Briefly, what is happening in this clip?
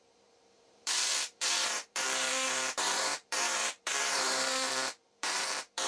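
Small solid-state Tesla coil driven by a full bridge of 40N120 IGBTs, its spark discharges buzzing loudly.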